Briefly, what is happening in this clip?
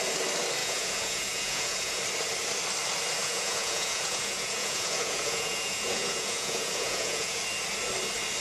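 Electric hand mixer running steadily, its beaters whirring through red velvet cake batter in a steel mixing bowl.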